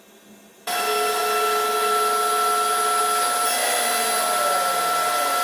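Shop-built KRMx02 CNC router running, its spindle and dust extraction making a steady whine with several even tones over a hiss. The sound starts abruptly about a second in. Partway through, gliding tones come in while the cutter head moves down toward the drawer front.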